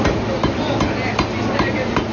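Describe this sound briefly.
A heavy cleaver chopping chicken on a wooden chopping block.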